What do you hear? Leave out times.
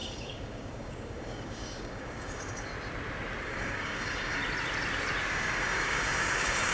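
Road noise of a vehicle approaching on the wet road builds up.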